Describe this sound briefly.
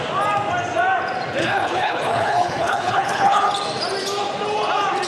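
Live sound of a basketball game in an indoor arena.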